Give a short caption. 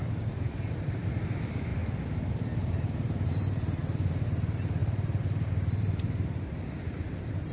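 Steady low rumble of background noise that barely changes.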